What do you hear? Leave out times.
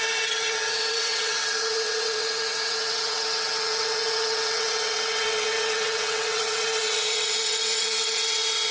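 DeWalt plunge router running with a steady high whine while its bit cuts parallel grooves into a hardwood board.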